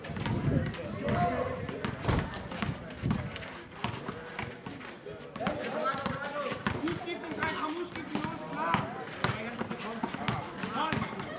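Players' voices calling out during a basketball game, with a basketball bouncing on a paved court and the scuffs and knocks of running footsteps.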